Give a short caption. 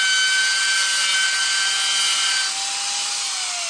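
An electric power tool working wood.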